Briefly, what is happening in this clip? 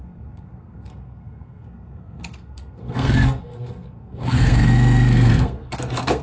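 Electric sewing machine stitching in two runs.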